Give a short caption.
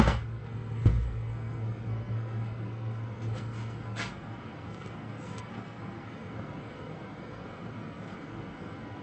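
Screwdriver and small metal parts clicking and tapping as a KTM SX 85 carburetor is taken apart.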